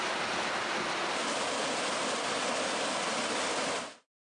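Mountain stream rushing over rocks, with water pouring down a small cascade in a steady rush. It cuts off suddenly near the end.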